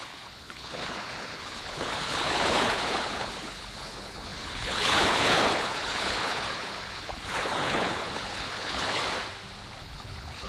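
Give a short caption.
Small waves breaking and washing up on a sandy, pebbly beach.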